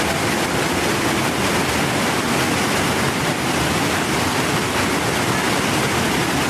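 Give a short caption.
Waterfall pouring over rock ledges into whitewater: a loud, steady rush of falling water.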